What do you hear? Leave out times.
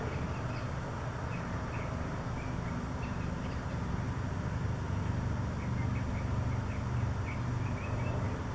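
City street ambience: a steady low traffic rumble with scattered faint bird chirps.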